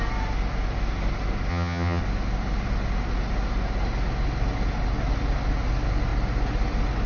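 Heavy diesel engine idling steadily with a low, even rumble.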